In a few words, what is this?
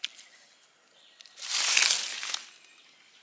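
leaves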